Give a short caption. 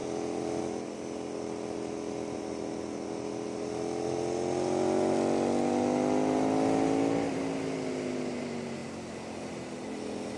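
KTM 990 SMR's V-twin engine through a Leo Vince exhaust, under way at road speed.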